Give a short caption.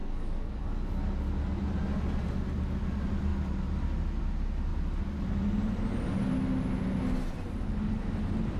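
Inside a 2004 Gillig Advantage transit bus: the engine idles steadily while the bus stands.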